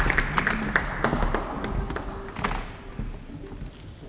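Audience applause in a concert hall dying away over about three seconds, thinning to a few scattered claps.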